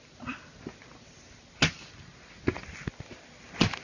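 Handling noise: soft rustles and a few sharp clicks as plush toys are picked up and moved by hand. The two loudest clicks come about two seconds apart.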